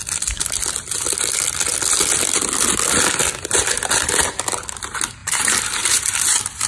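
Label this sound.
paper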